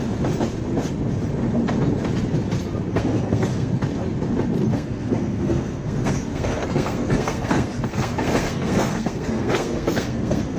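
Express train with LHB coaches running along the track: a steady, loud rumble with wheels clacking over rail joints.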